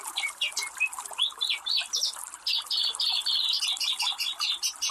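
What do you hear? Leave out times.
Several birds calling over a steady rush of flowing creek water: fast chattering runs of repeated notes and trills.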